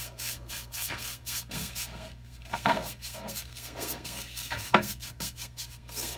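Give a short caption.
Paintbrush swept back and forth over a wooden cabinet's surface.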